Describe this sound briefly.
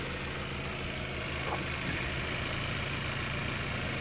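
A GM Ecotec car engine idling steadily under the open hood.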